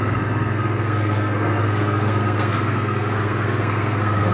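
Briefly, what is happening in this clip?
Casagrande rotary bored-pile rig's diesel engine running steadily.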